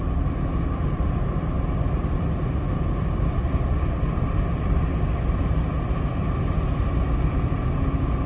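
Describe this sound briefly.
Steady low diesel rumble from ship engines.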